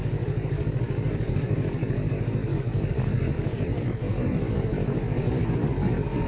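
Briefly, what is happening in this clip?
Small motorcycle engine running steadily at low road speed, with a fast, even pulsing beat.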